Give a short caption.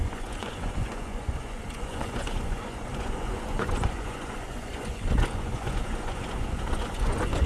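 Santa Cruz Hightower mountain bike riding downhill over rough trail: tyre rumble and wind rush with frequent rattling knocks from the bike, growing louder as speed builds.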